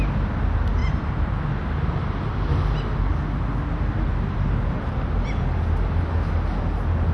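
Outdoor ambience: a steady low rumble with an even background hiss, broken by a few short, high-pitched chirping calls scattered through.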